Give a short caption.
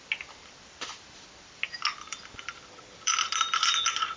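Metal clinks and taps of a spanner on the hub nut of an MGB's front stub axle, in scattered bursts with short metallic rings.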